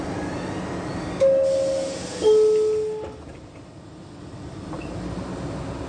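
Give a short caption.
New York City subway car's door-closing chime: a higher tone.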